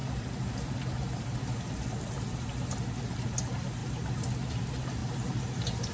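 Battered largemouth bass pieces frying in hot oil in a cast iron skillet: a steady soft sizzle with scattered small crackles, over a low steady hum.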